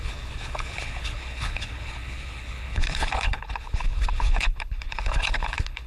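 Motor boat under way: a steady low engine drone under the rush of its wake. About halfway in come several loud, irregular buffeting bursts over it for a few seconds.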